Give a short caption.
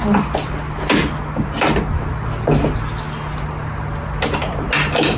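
Scattered knocks, clicks and light clatter as an Aixam Crossline's tailgate is held in its opening and fitted back onto its hinges.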